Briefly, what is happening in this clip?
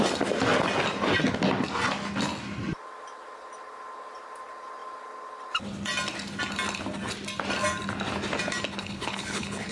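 A dog's plastic cone collar knocking, clinking and scraping against a hard table top again and again, in quick irregular clatters while the dog noses at treats on the table.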